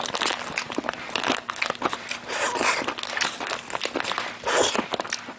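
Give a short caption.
Chewing.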